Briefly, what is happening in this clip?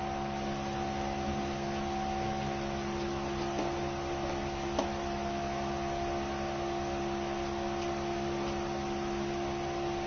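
Steady electrical or fan-like hum with an even hiss, holding the same few pitches throughout, with a few faint clicks.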